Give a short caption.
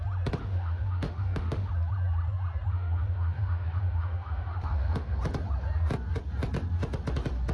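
Aerial fireworks going off overhead.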